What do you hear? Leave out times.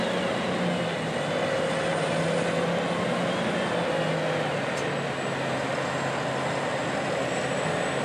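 McCormick X8.760 tractor's diesel engine pulling a loaded Penta silage trailer, the engine note stepping up and down in pitch.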